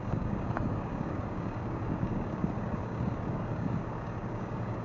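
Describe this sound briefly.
Crop-duster airplane's engine droning steadily as it comes in low to land, heard across the airfield.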